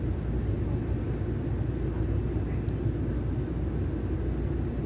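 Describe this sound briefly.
Steady low rumble of a moving vehicle, heard from inside it, with a few faint clicks and rattles.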